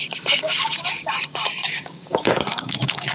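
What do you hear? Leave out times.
Hands handling trading-card boxes and their packaging: scattered crinkles, scrapes and clicks.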